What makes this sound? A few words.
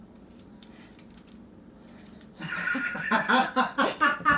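laughter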